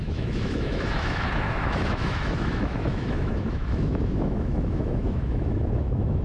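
Wind buffeting the microphone of a camera carried at speed down a groomed ski run, with a low rumble and the hiss of snow sliding under the rider's edges. The hiss swells for a couple of seconds about half a second in.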